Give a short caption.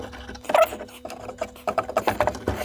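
Knocks and scrapes as pine frame pieces are handled and glued.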